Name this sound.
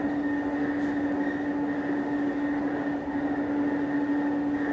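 ship horn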